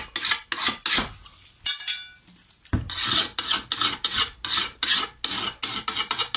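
A flat hand file rasping across the back of a steel lawn mower blade in quick strokes, about four a second, held flush to take off smashed and folded-over metal from the edge. The filing breaks off about a second in, then a single metallic clink rings out, and the strokes resume about three seconds in.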